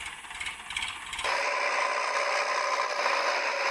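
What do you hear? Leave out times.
Engine running sound, steady within each stretch, changing abruptly several times at cuts. Two louder stretches carry a steady higher whine.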